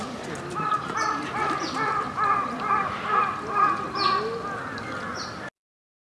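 Repeated short animal calls, about two a second, with a few higher chirps above them. The sound cuts off abruptly near the end.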